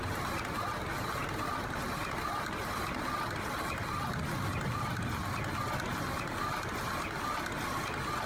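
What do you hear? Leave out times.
Flatbed inkjet food printer running, its print-head carriage sweeping back and forth as it prints edible ink onto candies. A steady mechanical whir carries a quick, even run of ticks.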